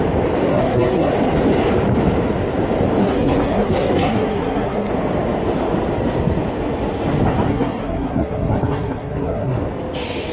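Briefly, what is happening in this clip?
Stainless-steel NYC subway train running in along the platform, its wheels clacking over the rail joints.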